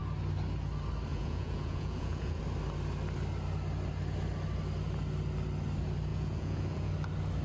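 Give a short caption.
Heavy diesel truck engines running steadily under load as a flatbed carrier tows a dump truck that failed to climb the grade.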